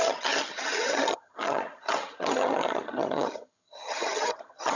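Cordless DeWalt impact driver backing screws out of a plastic dashboard in several short runs, each from a fraction of a second to about a second and a half long, with brief pauses between them. The motor whirs up in pitch at the start of some runs.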